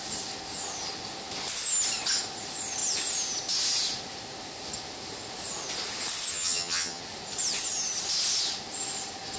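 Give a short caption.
Automatic jumbo bag cutting machine running: repeated bursts of pneumatic air hiss as the cutting head works, each with clusters of short high squeaks that fall in pitch, over a steady machine hum.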